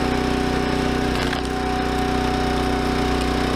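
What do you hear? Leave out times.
Ruggedmade 322 log splitter's small gasoline engine running steadily under load, driving its hydraulic pump while the ram splits a log; the engine note shifts a few times as the load changes.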